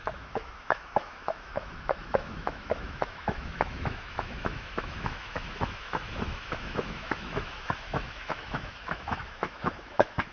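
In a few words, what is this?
horse hooves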